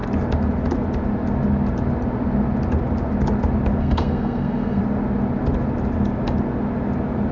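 Typing on a computer keyboard: irregular light key clicks, one sharper click a little before the middle, over a steady low hum.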